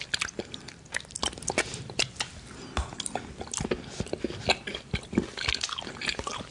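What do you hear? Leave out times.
Biting and chewing a key-shaped chocolate, heard as a dense run of short clicks and snaps mixed with wet mouth sounds.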